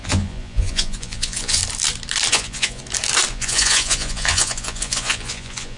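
Crinkling and rustling of a thin clear plastic card sleeve as a trading card is handled and slid into it, in quick irregular crackles that are busiest in the middle and die away near the end.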